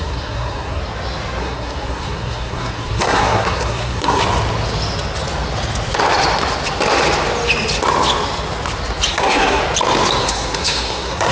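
Tennis ball struck back and forth in a doubles rally on a hard court. Sharp pops from rackets and bounces start about two and a half seconds in and come roughly once a second.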